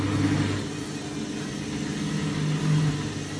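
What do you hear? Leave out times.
Candy front-loading washing machine in its final spin: the drum motor runs with a steady hum and whine as the drum gathers speed.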